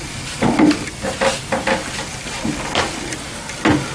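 Irregular light clicks and knocks as a scooter's front axle bolt is worked by hand through the wheel hub and fork, being jiggled into line. About five distinct knocks, the sharpest about a second in and near the end.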